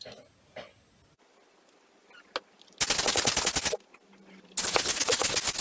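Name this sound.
clicking mechanism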